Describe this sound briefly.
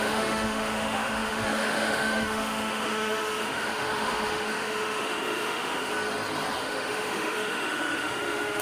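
Hoover Junior U1012 upright vacuum cleaner running steadily as it is pushed over a rug, a motor drone with a steady higher whine.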